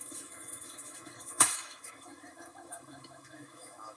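Baseball bat striking a ball once about one and a half seconds in: a single sharp crack with a short ring, over faint outdoor ballfield background.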